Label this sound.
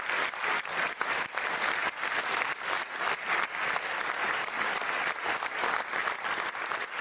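audience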